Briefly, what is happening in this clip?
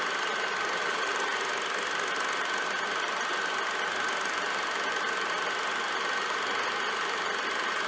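Film projector running: a steady mechanical whir and clatter with a constant whine.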